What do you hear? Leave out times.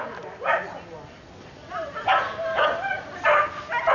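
A border collie barking repeatedly as it runs an agility course.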